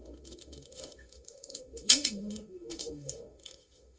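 Small plastic clicks and rattles of a transforming Mecanimal dragon toy's parts being folded by hand into car form, the loudest click about two seconds in.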